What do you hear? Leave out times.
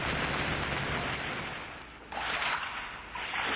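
Loud, steady rushing of muddy floodwater running across the street pavement.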